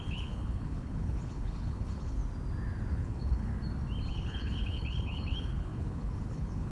berlin, argentinische allee: haus am waldsee, skulpturengarten - the city, the country & me: haus am waldsee, sculpture garden
the city, the country & me: february 3, 2013
Deutschland, European Union, 3 February 2013